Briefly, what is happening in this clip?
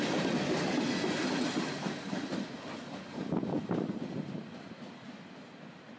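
A CSX coal train's hopper cars rolling past close by, steel wheels clacking on the rails, with a faint high squeal.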